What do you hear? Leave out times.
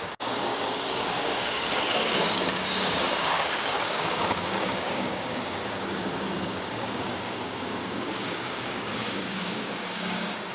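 Model trains running on the layout: a steady whirr and rattle of small electric motors and wheels on the track.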